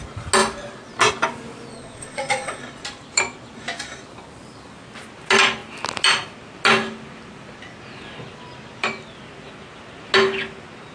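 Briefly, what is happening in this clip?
Metal spoons clinking against porcelain bowls and a cup as ceviche is spooned out: about fifteen sharp clinks, each ringing briefly, at irregular intervals and some in quick pairs or threes.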